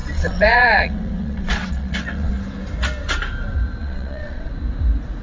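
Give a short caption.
Low rumble of a lowered car's engine and exhaust as it rolls past at low speed.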